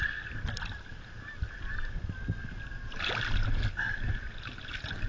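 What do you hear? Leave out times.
Water sloshing and splashing around the fat tyres of a Surly Pugsley fat bike as it is pushed through shallow water and up onto wet rock, with irregular knocks and low thumps from the bike-mounted camera. A steady high whine runs underneath throughout.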